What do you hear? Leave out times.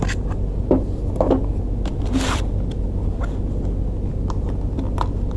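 Cardboard smartphone packaging being handled: scattered light taps and clicks of the box and lid.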